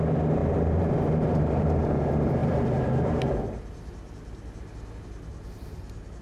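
Electric vehicle winch running under load, hauling the 4WD up a slope on a double-line pull through a pulley block, with a steady low hum. A short click comes just before it stops abruptly about three and a half seconds in, leaving only a faint steady background.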